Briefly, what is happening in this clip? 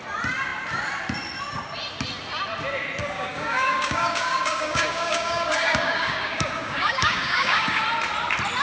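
A basketball being dribbled and bouncing on a hard court in a children's game, with repeated short impacts, amid shouting voices of players and onlookers.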